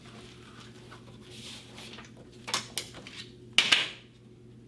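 Metallic clicks and clacks of a Polish P-64 pistol being handled as it comes out of its box, with a sharp double clack just before four seconds in the loudest.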